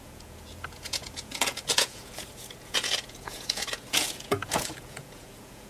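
Bubble wrap and a thin plastic bag rustling and crinkling in irregular handfuls as small items are unwrapped by hand, with a soft knock about four seconds in.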